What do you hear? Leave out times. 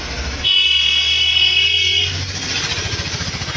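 Road traffic.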